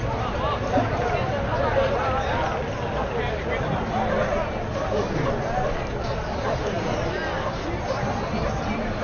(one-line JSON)
{"title": "FINAL DA FEIRA LIVRE de Cruz das Almas, BA, Brasil - Final da Feira Livre de Cruz Das Almas- Frente ao Supermercado Central", "date": "2014-03-08 08:44:00", "description": "Captação feita com base da disciplina de Som da Docente Marina Mapurunga, professora da Universidade Federal do Recôncavo da Bahia, Campus Centro de Artes Humanidades e Letras. Curso Cinema & Audiovisual. CAPTAÇÃO FOI FEITA COM UM PCM DR 50, NO FIM DA FEIRA LIVRE MUNICIPAL EM CRUZ DAS ALMAS-BAHIA", "latitude": "-12.68", "longitude": "-39.10", "timezone": "America/Bahia"}